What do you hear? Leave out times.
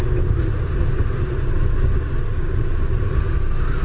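SUV driving along a road.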